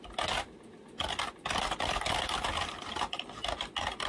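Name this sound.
computer keyboard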